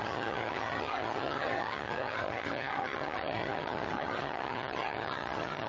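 Several people talking at once close by, voices overlapping in crowd chatter.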